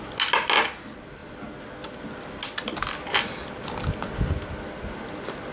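Light clicks and taps of plastic and metal as a laptop's LCD panel is handled and pressed into its lid frame: a quick cluster of clicks about half a second in, scattered ticks around the middle, then a couple of soft thumps.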